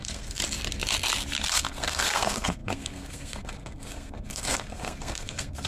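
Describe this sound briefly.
Foil wrapper of a 1991 Upper Deck baseball card pack crinkling and tearing as it is ripped open by hand.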